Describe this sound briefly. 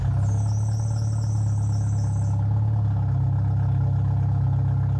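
A few clicks and knocks.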